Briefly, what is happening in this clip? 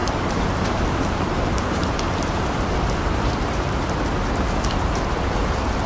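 Steady rain falling, with scattered drip ticks.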